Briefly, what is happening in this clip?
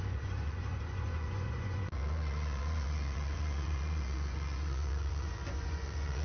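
A few scattered knocks and clicks.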